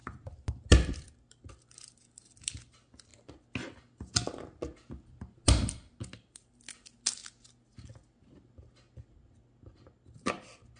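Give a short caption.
Garlic cloves being broken off the bulb, peeled by hand and cut with a knife on a plastic cutting board: the papery skins tear and crackle in irregular short bursts, with sharp knocks and cracks.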